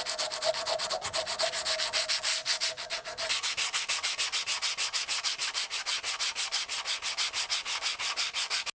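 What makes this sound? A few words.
spray can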